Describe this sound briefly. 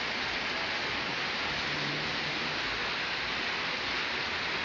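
Steady heavy rain falling onto roofs and a flooded courtyard: a continuous, even hiss that does not let up.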